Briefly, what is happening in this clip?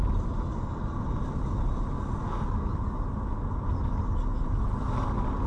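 Steady low rumble of road and engine noise inside a moving car's cabin.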